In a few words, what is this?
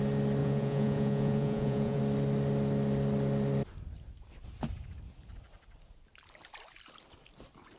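water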